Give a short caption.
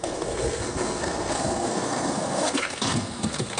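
Skateboard wheels rolling loudly over rough asphalt in several long stretches, with sharp clacks of the board striking the ground here and there.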